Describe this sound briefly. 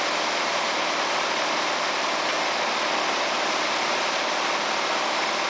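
The engine of a 1966 Kaiser Jeep M52A2 truck running steadily, driving the hydraulics of its Telelect digger derrick as the boom and auger are worked.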